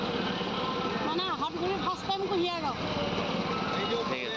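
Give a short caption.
Small air-cooled petrol engine driving a sugarcane juice crusher, running steadily.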